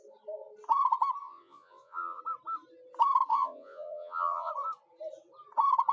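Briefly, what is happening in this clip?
Zebra dove (perkutut) cooing.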